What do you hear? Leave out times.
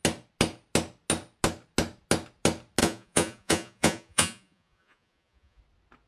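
Hammer striking a metal driver to tap a 6905-2RS sealed ball bearing into a dirt bike's rear wheel hub.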